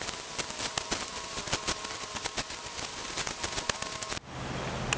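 Shovel blade digging into dry leaf litter and sandy soil: a fast, irregular run of crunches and scrapes that stops abruptly about four seconds in. A steady rushing noise follows.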